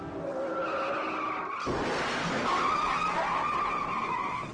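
A 1964 Chevrolet Impala lowrider's tyres squealing as the car accelerates hard away. A rising engine note comes first, then the squeal bursts in about two seconds in and is loudest from there on.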